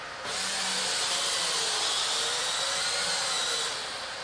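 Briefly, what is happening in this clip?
Servo motors of an InMoov humanoid robot whining as they turn its torso.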